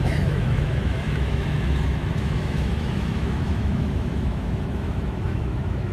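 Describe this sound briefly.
Steady low rumble of city road traffic, motorbikes and cars on a street close by.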